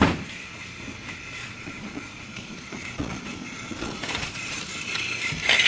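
Battery-powered toy Thomas engine's motor whirring as it runs along plastic track, with a knock just after the start. Near the end, Duplo blocks clatter loudly as the train pushes through the block wall and knocks them down.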